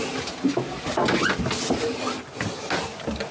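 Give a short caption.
Scattered knocks and clicks of handling and movement.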